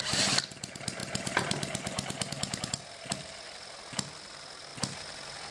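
Eachine ETX (M91) vertical hit-and-miss model gas engine spun over by a cordless drill starter: a short drill whir, then the engine catches and fires fast for about two seconds. It then settles into hit-and-miss running, one sharp firing stroke roughly every second with the flywheel coasting between.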